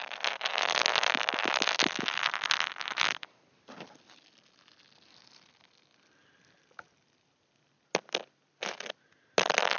Chemin de sous le Crêt, Châtel, Francia - Scraping frozen ice
Zoom H4N Pro hold closely to the hard surface of snow, scraping it with a piece of it